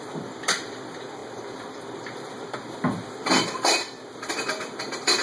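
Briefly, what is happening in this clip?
Small plates and utensils clinking and clattering in irregular knocks.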